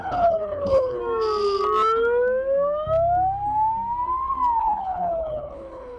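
Police car siren in a slow wail: it switches from a fast yelp to a long sweep that falls, rises and falls again in pitch, growing quieter near the end.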